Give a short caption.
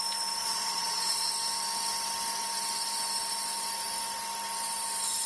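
Large 1¼-inch twist drill cutting into a spinning Delrin (acetal) workpiece under lathe power feed, with a steady high-pitched chatter over the running spindle.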